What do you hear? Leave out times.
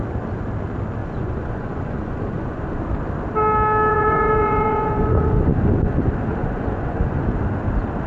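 City street traffic heard through a small spy camera's built-in microphone: a steady rush of passing vehicles.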